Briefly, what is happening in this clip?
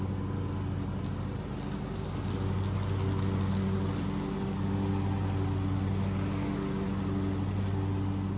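Lawn mower engine running steadily while cutting grass.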